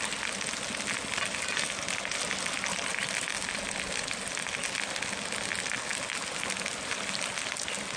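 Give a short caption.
Lamb ribs and potatoes sizzling on a hot stone slab over a wood fire: a steady hiss full of fine crackling ticks.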